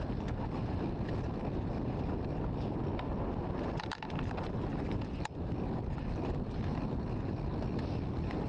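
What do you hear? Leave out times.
Wind buffeting an action camera's microphone on a mountain bike riding fast downhill, over the steady rumble of tyres on a dirt trail covered in dry leaves. Scattered sharp clicks and knocks from the bike rattling over the rough ground.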